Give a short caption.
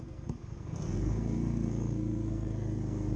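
Motorcycle engine running while ridden.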